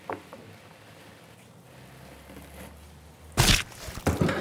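Several small sharp clicks as a wad of hair is pulled out of a bathtub drain. About three and a half seconds in, a sudden loud burst of noise, followed by a voice near the end.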